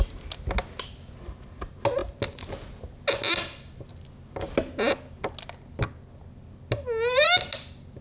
Sound effects > Objects / House appliances
Squeaky chair 1 - Dji-mic3
Subject : My squeaky office chair before applying some WD-40 (it fixed it a charm). Date YMD : 2025 October 21 Location : Indoor. Hardware : Dji-Mic3 internal recording. Weather : Processing : Trimmed and normalised in Audacity.
chair, Dji, grincing, metal, mic3, office-chair, Omni, squeak, squeaky, squeeky